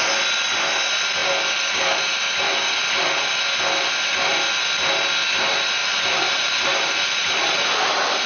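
A standing steam locomotive, a 1907 Baldwin 0-6-0 switcher, hissing steam steadily. A regular mechanical pulsing of about two beats a second runs beneath the hiss.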